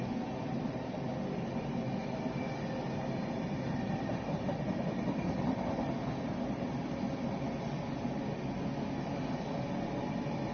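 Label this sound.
passenger train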